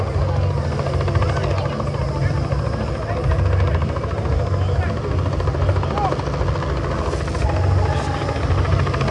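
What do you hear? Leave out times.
Helicopter flying overhead, a steady low rotor sound, with people talking nearby.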